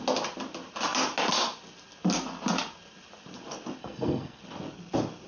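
Sharp small clicks and plastic rattles from hands working at the inlet solenoid valve wiring, unclipping crocodile-clip test leads and pushing the spade connectors back onto the valve terminals. There is a quick cluster of clicks about half a second in, one more a little after, and another near the end.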